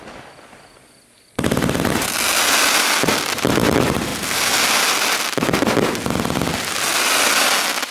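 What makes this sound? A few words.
fireworks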